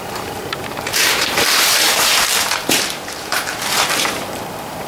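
Rustling, crinkling handling noise with sharp clicks, starting about a second in and loudest for the next two seconds, then a few softer clicks.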